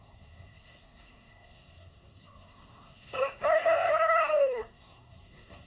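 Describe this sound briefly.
Chickens clucking softly.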